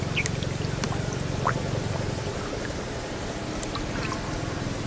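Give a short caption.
Outdoor ambience: a steady low rumble with a few faint, short chirps scattered through it.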